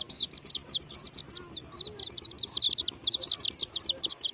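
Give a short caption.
Chicks peeping in a group.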